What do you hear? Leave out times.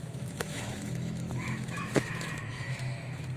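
A rooster crowing in the background.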